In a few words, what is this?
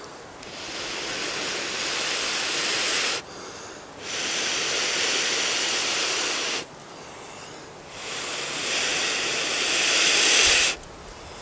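blowing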